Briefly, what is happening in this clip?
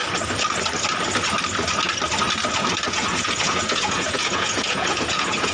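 Belt-driven line shaft and pulleys powered by an old single-cylinder stationary diesel engine, running steadily: a dense, rapid mechanical clatter with a steady high whine.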